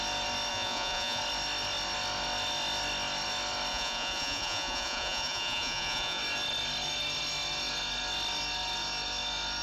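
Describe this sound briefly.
Motor-driven stone-working machine grinding a piece of stone held against its rotating spindle: a steady, loud grinding whine with several held tones.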